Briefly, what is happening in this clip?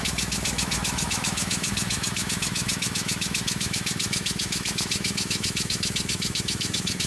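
Impact sprinkler watering a field, its arm ticking rapidly and evenly over the hiss of the spray, with a steady low engine hum underneath.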